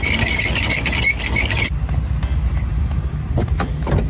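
Trailer tongue jack being hand-cranked: its gears make a rapid, high-pitched rattling squeak that stops about two seconds in. A few sharp knocks follow, over a steady low rumble.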